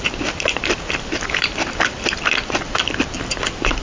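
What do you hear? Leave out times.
Close-miked biting and chewing of a soft cake with a crumbly topping.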